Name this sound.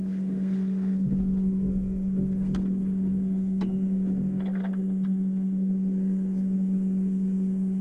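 boat motor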